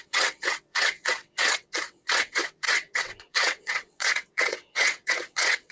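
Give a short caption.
Pepper mill grinding fresh black pepper by hand.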